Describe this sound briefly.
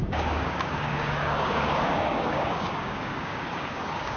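Road traffic noise: the steady rush of cars passing on a road, swelling and fading, broken by several abrupt cuts where the sound is edited.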